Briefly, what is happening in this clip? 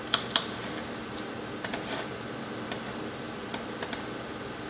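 Computer mouse clicks, about a dozen scattered irregularly, several in quick pairs, over a faint steady hum.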